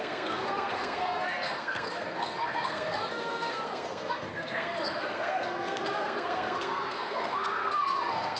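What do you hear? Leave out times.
Basketball dribbled on a hardwood gym floor during live play, under a steady din of crowd voices and shouts echoing in the gym.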